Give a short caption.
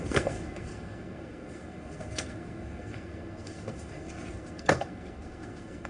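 Cats scrambling about in a cardboard box: claws and paws scratching and rustling on the cardboard.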